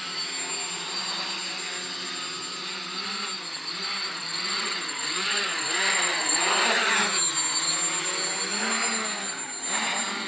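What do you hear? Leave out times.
Small quadcopter's electric motors and propellers buzzing in flight, their pitch wavering up and down constantly, with a steady high whine above.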